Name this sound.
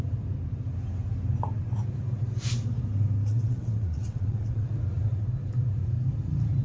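rumble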